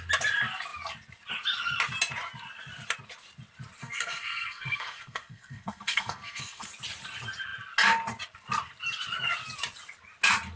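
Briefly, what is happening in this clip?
A spatula knocks and scrapes against a frying pan.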